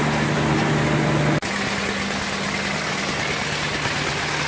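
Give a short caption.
Tinplate can-making machinery, a printed-sheet feeder and can body welding line, running with a steady mechanical hum and whir.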